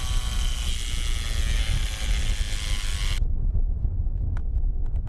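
Cordless drill running for about four seconds as it bores into the wooden brace rail at a fence post, then cutting off suddenly. A few light clicks follow, and wind rumbles on the microphone throughout.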